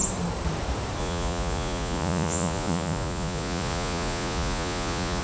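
Steady outdoor background hiss with a faint, thin high tone, broken by two brief high chirps, one just after the start and one about two seconds in.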